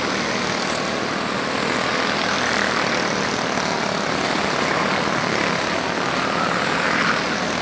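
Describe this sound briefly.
A field of Honda-engined quarter midget race cars running laps on a small oval, their small single-cylinder engines buzzing steadily together.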